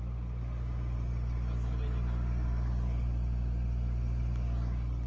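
A food truck's generator running with a steady low hum.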